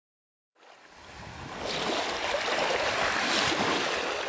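Sea waves washing in, a steady noisy surf that fades up from silence about a second in.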